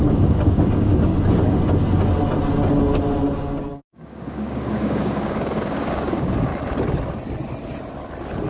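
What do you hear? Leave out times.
A light helicopter hovering low over water, its rotor and turbine running steadily while it fills an underslung water bucket.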